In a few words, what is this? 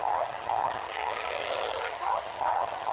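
sea lion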